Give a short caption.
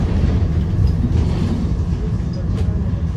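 A Vienna tram heard from inside the car while it runs along the street.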